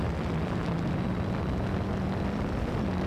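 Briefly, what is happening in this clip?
Quadcopter drone's motors and propellers humming steadily at one pitch in flight, with wind rushing over the microphone.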